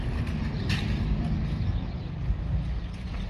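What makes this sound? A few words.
motorcycle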